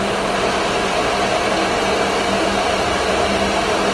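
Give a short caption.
Steady hum and hiss of a CNC woodworking router running with a couple of faint steady tones, during its automatic tool-length measurement.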